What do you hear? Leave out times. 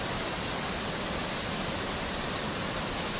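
Ōkama Falls, a waterfall of about 20 m, pouring into its plunge pool: a steady, even rush of falling water.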